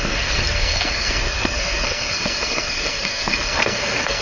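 Low steady background hum with a few faint clicks and taps about three and a half seconds in, as metal kitchen tongs take hold of a steak on a plastic cutting board.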